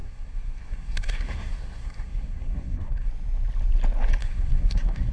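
Wind rumbling on the microphone over the water noise of a small fishing boat, with a few light knocks about a second in and again near the end.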